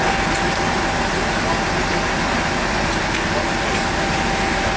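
Diesel locomotive engine idling steadily: a low rumble with a thin, steady whine above it.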